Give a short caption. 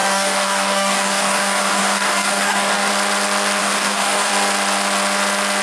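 Suzuki GSX-R600's inline-four engine running at a steady highway cruise, a constant high whine, with wind rushing over the microphone.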